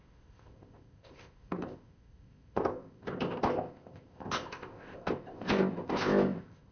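Plastic motor cover of a Star Trac S-Series treadmill being lowered and fitted over the motor compartment: a single knock about one and a half seconds in, then a run of clatters and scrapes of plastic against the frame, the longest and loudest near the end.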